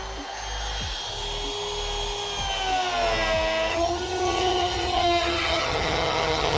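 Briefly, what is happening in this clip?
CAZAR CZ-TVS036 trimmer/router motor running at its highest speed setting while its bit routes babool (kikar) hardwood, the whine dipping in pitch several times as the cut loads it and recovering in between.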